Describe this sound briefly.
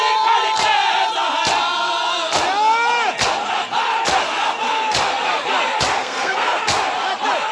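A crowd of men performing matam.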